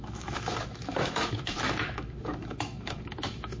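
Trading cards being pulled out of their pack by hand: irregular clicks and crinkles of card stock and wrapper, the sharpest about a second in.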